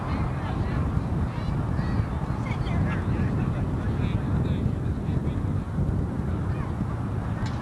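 A steady low rumble, like wind on the microphone, under scattered indistinct voices and short calls from people nearby. There is one sharp click near the end.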